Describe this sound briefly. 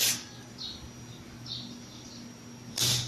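Spring-loaded desoldering pump snapping as it sucks molten solder from the pins of the faulty vertical output IC on a CRT TV main board.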